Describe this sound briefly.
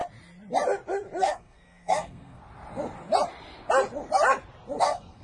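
Dogs barking repeatedly: short barks in quick clusters.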